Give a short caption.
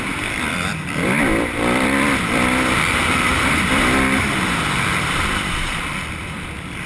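Dirt bike engine on a motocross track, heard from a camera mounted on the bike, revving up and dropping back again and again as the rider accelerates and shifts, with wind noise.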